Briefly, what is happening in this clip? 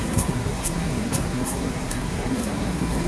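Fiber scissors snipping through the aramid yarn strength member of a fiber optic cable.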